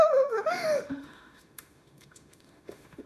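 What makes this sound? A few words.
child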